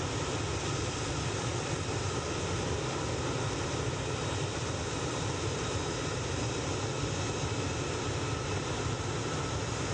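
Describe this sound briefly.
Airbus A340-600's Rolls-Royce Trent 500 turbofan engines running during a ground engine run-up: a steady, loud rushing noise with several high, steady whining tones over it.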